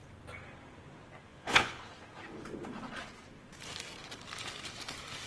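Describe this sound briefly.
Close-miked handling of an Infinix Hot 50i smartphone as a clear plastic case is fitted onto it. There is a string of sharp clicks and snaps as the case is pressed on.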